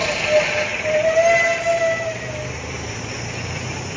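A long, steady horn blast with a slightly wavering pitch that fades out a little past halfway, over the low hum of an engine running.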